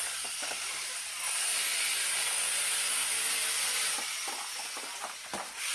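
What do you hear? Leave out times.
Electric drill boring into a plastered wall in four runs, separated by short pauses.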